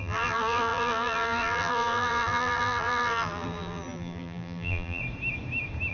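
Flying insect buzzing, a drone whose pitch wavers up and down, loud for about three seconds and then fading away. A thin, high warbling chirp sounds twice, near the start and about four and a half seconds in.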